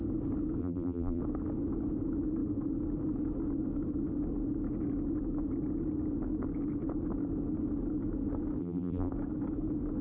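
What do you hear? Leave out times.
Steady wind noise on the microphone of a moving bicycle, with tyre rumble from the pavement, picked up while riding. It is loud and even, a low rushing rumble.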